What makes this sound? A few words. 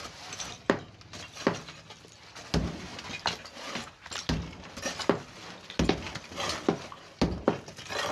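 sledgehammer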